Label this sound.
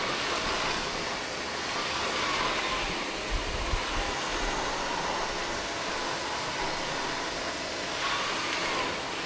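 floor washer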